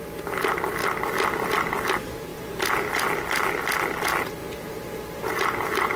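Two small stepper motors spinning a clock's pair of googly eyes in random directions. They make three faint bursts of rapid clicking and whirring, each about a second and a half long, with short pauses between.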